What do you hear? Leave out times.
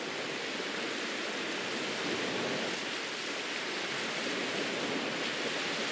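Ocean surf washing onto a beach.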